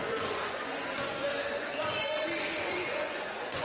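A basketball being dribbled on a hardwood gym floor, the bounces faint, with faint voices in the hall behind.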